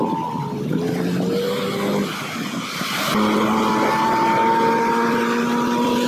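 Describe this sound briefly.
Outboard motor of a small speedboat running, a steady engine hum towing an inflatable banana ride, over the wash of water and wind.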